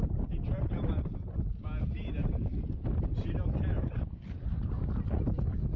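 Strong wind buffeting the microphone: a heavy, constant rumble that rises and falls with the gusts.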